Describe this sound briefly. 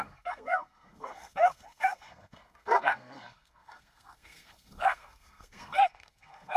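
Dog barking: about fifteen short, high barks at irregular intervals.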